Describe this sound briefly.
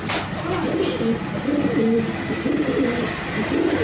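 Pigeons cooing in low, repeated phrases.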